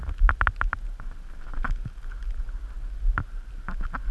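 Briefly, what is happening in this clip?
Paintball markers firing across the field.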